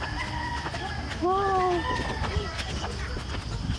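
A distant rooster crowing faintly, a long drawn-out call, with a girl's exclaimed "Wow!" over it about one and a half seconds in.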